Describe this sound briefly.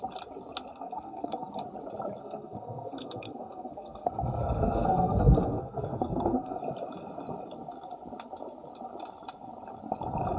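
A diver breathing through a scuba regulator underwater.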